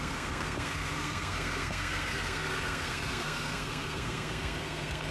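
Jeep Wrangler engine running steadily at low revs in first gear as it crawls down a steep dirt slope, with a couple of faint clicks.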